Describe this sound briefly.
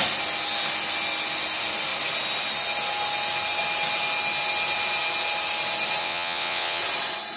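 Electric drill spinning a drain snake cable down a clogged bathroom sink drain pipe: the motor starts abruptly and runs at a steady high whine.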